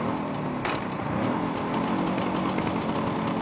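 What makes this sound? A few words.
motorcycle engine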